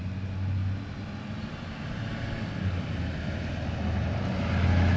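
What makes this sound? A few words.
truck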